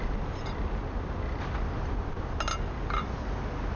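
Chopsticks clinking lightly against a dish, three times, over a steady low background rumble.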